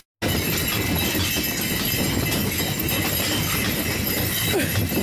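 A pair of horses trotting in harness, pulling a sleigh over packed snow: quick, irregular hoofbeats. The sound cuts out for a moment near the start.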